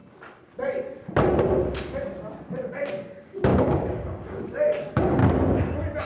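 Group of djembe drums struck by hand, starting with a few scattered beats about a second in and building into dense, overlapping strikes after the middle, with a voice calling out between the beats.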